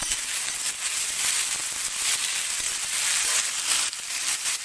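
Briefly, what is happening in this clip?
Sliced onions and green chillies sizzling in hot oil in a metal kadai, with a metal spatula stirring and scraping against the pan now and then.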